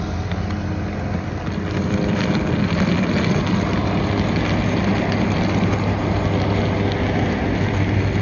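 Road traffic: a steady noise of vehicles driving along the road, with a low engine hum, getting a little louder about two seconds in.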